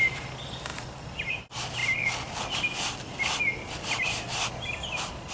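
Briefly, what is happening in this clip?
Small birds chirping in short, repeated calls, with bursts of faint scratchy rustling and a low steady background hum.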